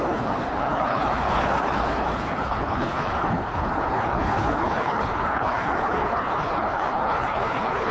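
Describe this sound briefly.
Steady traffic noise from lorries and cars passing on a main road, mostly tyre roar on the road surface.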